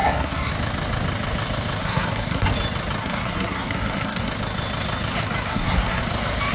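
Street traffic: a steady low rumble of engines, with a motor scooter riding past. Two short falling whistles sound right at the start, and there is a single sharp knock about two and a half seconds in.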